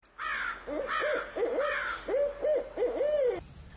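An owl hooting: a quick run of about a dozen short hoots, each rising and falling in pitch, with fainter higher calls above them, starting just after the beginning and stopping about half a second before the end.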